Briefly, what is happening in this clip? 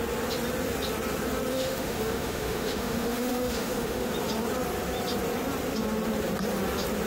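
Honeybees buzzing around their hive in a steady low hum, with faint scattered high ticks and a couple of sharper clicks.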